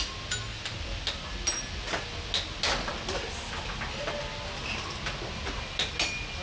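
Air hockey puck clacking against the plastic mallets and the table's side rails in an irregular rally of sharp knocks, over a steady low hum.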